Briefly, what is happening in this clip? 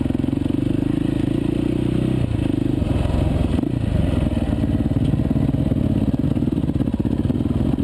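Dirt bike engine running under way on a rough trail, its note rising and falling as the throttle is opened and closed, heard close up from the rider's own bike.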